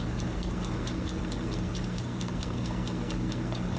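A timer ticking faintly with quick, even ticks, several a second, over a steady low hum.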